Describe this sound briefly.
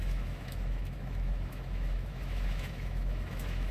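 Heavy rain falling on the windshield and roof of a Kenworth truck cab, heard from inside, over the steady idle of the truck's diesel engine.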